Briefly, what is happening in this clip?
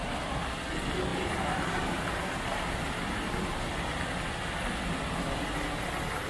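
Indoor artificial waterfall pouring steadily into a rock pool: a continuous rush of falling water.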